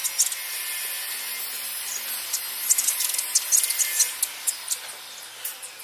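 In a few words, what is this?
sparrow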